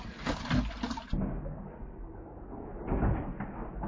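Water and slush sloshing in an ice-fishing hole as a hand scoops and stirs through it, with a few sharp knocks in the first second.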